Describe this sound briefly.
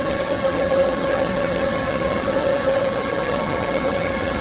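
Steady electrical hum and whine from EG4 solar inverters running near full load, a fixed mid-pitched tone with higher overtones over a fan-like hiss.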